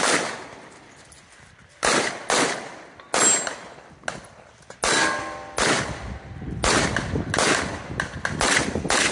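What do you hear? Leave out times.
Competition pistol fired in rapid strings of shots, often in quick pairs.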